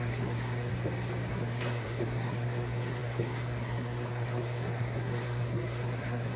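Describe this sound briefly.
Band organ's electric blower running with a steady hum, supplying wind to the organ.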